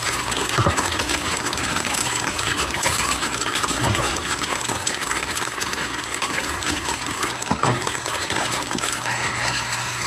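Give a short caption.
Korma gravy thinned with milk bubbling at the boil in a pan, with a steady crackling hiss. A few sharp clinks of metal tongs against the pan come as chicken pieces are lowered in, over a steady low hum.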